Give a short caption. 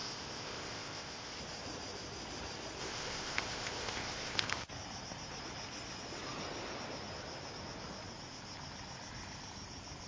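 Cicadas chirring in a fast, even pulse over small waves washing onto a pebble beach.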